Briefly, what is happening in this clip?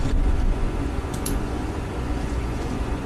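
A few sharp computer mouse clicks, sparse and irregular.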